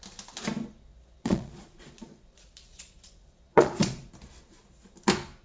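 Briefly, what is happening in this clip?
A cardboard parcel being handled and sealed with brown packing tape: scattered rustles, scrapes and knocks of cardboard.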